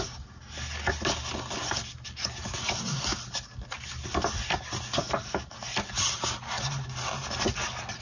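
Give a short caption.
Handling a hardcover album photobook.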